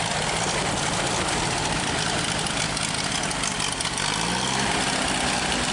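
Ford 3.1-litre 192 industrial four-cylinder gas engine running steadily after being cranked up. The owner calls it a good-running motor, though its Zenith carb could use a cleaning.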